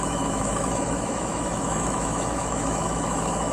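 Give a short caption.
JCB 3DX backhoe loader's diesel engine running steadily while its backhoe arm digs and loads soil. The engine note shifts slightly a couple of times.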